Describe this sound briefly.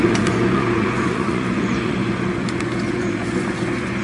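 An engine running steadily with a low hum, slowly growing fainter.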